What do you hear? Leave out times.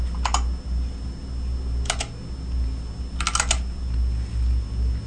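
Computer keyboard keystrokes in about five short runs of clicks, as terminal commands are typed, over a low steady hum.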